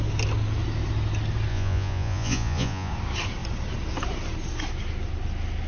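Steady low hum of a four-cylinder car engine idling, with a few faint clicks over it.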